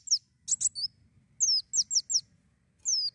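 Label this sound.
sunbird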